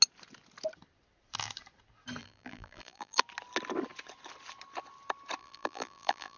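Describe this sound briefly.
Scattered light knocks, taps and crunches of long-handled tools and footsteps working a cut log on the forest floor.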